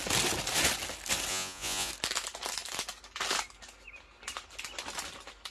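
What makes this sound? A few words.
plastic bag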